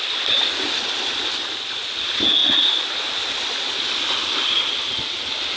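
Small sea waves lapping and washing up a dark sand-and-pebble beach, with a louder wash about two seconds in.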